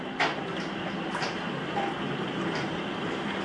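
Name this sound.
rain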